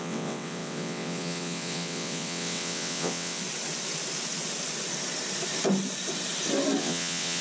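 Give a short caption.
A whole spatchcock chicken sizzling on the hot grill grates of a charcoal smoker as it is flipped with tongs and a spatula.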